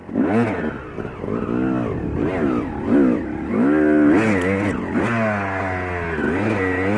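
Yamaha YZ250 two-stroke single-cylinder dirt bike engine ticking over low for about a second. Then it revs in a run of short throttle bursts, the pitch rising and falling again and again as the bike climbs a rocky trail. A few sharp knocks come about four seconds in.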